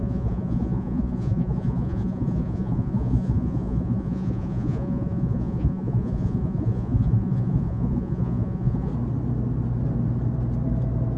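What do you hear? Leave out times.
Steady low hum inside an N700 series Shinkansen car standing at a platform.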